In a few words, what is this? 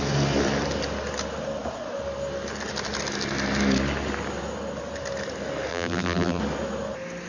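vacuum cleaner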